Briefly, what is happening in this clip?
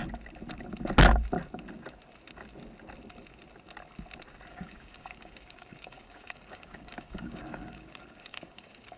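Underwater sound picked up by a diver's camera: bursts of rushing, bubbling water and knocks of handled gear.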